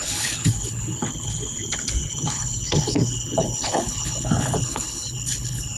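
Steady high-pitched drone of insects, with scattered light clicks and knocks throughout, the two loudest about three seconds in.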